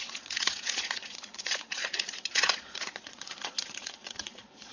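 Foil wrapper of a Panini Select basketball card pack crinkling irregularly in the hands as it is torn open, easing off near the end.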